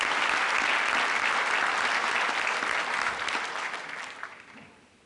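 Large audience applauding, many hands clapping densely, then dying away about three and a half to four and a half seconds in.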